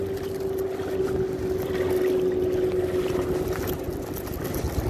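A steady, even hum that slowly sinks a little in pitch and fades out near the end, over a low rumble of wind and water.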